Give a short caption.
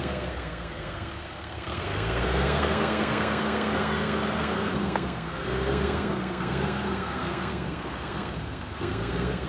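John Deere 650J LGP crawler dozer's diesel engine running as the dozer drives and turns, its pitch rising and falling again and again with the throttle.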